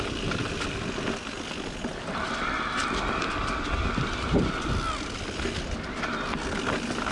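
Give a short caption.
Electric mountain bike riding along a dirt trail.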